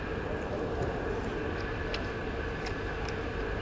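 Steady ventilation hum with a couple of faint even tones running through it, and a few faint clicks about one, two and three seconds in.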